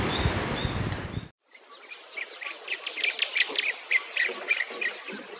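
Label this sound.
birds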